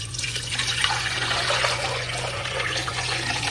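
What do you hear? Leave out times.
Banana-stem squash mixture poured from a plastic jug through a wire-mesh strainer, splashing and trickling through the mesh.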